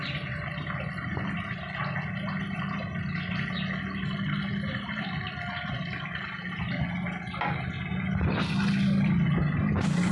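A steady low hum with a few faint clicks, a short hiss near the end, and a sharp knock just before the end.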